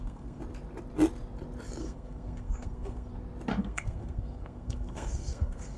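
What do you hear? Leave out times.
A person eating boiled field snails and a spicy pounded long-bean salad by hand.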